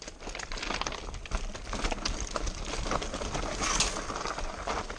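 Mountain bike clattering and scraping over loose rock on a steep descent, ending in a fall of bike and rider onto the stones: a dense, continuous rattle of knocks, louder from about a second in.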